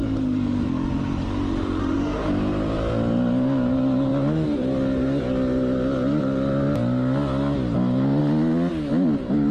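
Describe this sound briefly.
Yamaha enduro motorcycle engine heard close up from on the bike, revving up and dropping back over and over as the rider accelerates and changes gear.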